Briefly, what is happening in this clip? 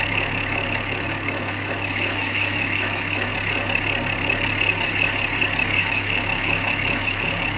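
A small machine's motor running steadily while a tungsten-tipped cutter turns in the valve guide, recutting a valve seat in a cast-iron A-Series cylinder head and shaving off curls of metal.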